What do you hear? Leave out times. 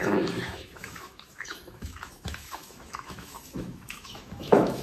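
Close-miked eating: a person chewing mouthfuls of rice and egg curry eaten by hand, with wet smacking and squelching mouth sounds. It comes in irregular bursts, several of them louder.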